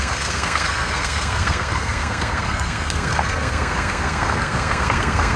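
A car driving on a wet, slushy road, heard from inside the cabin: a steady hiss of tyres on the wet surface over a low, even road and engine rumble.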